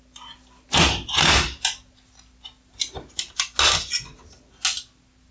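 Plastic headlight parts being handled and set down on a wooden workbench: a run of sharp knocks and clicks, the loudest about a second in and again just before four seconds in.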